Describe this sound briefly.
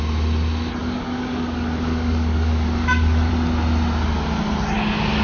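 A 2002 Blue Bird school bus on an International 3800 chassis approaches and passes close by. Its diesel engine grows steadily louder as it nears.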